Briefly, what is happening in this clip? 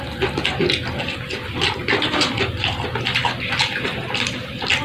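Close-up eating sounds as two people eat rice and side dishes by hand from paper food wrappers: chewing.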